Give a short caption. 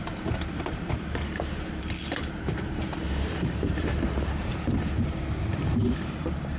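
Jet boat's motor idling steadily.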